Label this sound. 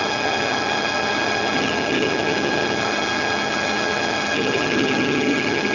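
lathe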